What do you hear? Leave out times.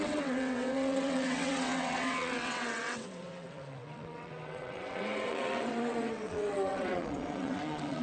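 Off-road racing cars' engines revving hard on a dirt track, the pitch climbing and dropping again and again through gear changes and lifts off the throttle, with the tyres sliding on the loose surface.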